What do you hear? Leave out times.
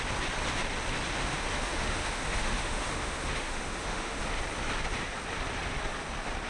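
Wind buffeting the microphone of a low, exterior-mounted camera on a Saab 9-3 2.0t BioPower driving at speed on a race track, with road and tyre noise underneath. The noise is steady and heavy in the low rumble.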